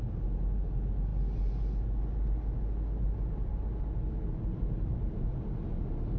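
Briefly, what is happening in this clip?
Steady low rumble of a car on the move, with road and engine noise heard from inside the cabin. A few faint clicks come through.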